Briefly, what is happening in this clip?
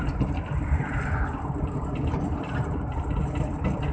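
Steady engine and road noise heard from inside a moving vehicle cruising on a highway.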